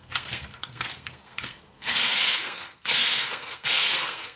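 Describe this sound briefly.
Hand-held pull-cord food chopper chopping nuts. After a few clicks of the lid being fitted, about eight quick pulls come in a row, each a loud whirring rattle of the spinning blades and nut pieces. Lighter clicks follow as the lid is handled.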